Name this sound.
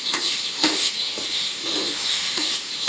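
wok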